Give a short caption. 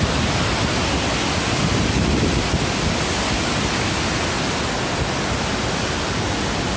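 Flood-swollen river rushing through rapids just below a bridge: a steady, loud rush of churning whitewater.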